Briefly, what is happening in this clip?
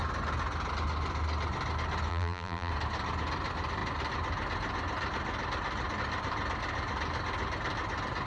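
Heavy truck engine idling steadily, a continuous low rumble.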